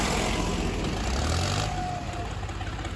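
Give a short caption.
Diesel engines of a John Deere 5050 D and a New Holland 3630 tractor working hard under load as the two pull against each other, revs rising and falling. The sound breaks off abruptly for a moment several times.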